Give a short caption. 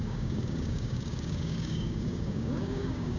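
A large group of motorcycles, cruisers and sport bikes, riding slowly past in a procession, engines running at low revs in a dense, steady rumble, with a few short revs that rise and fall.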